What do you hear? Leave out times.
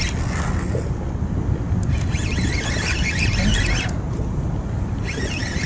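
Wind buffeting the microphone.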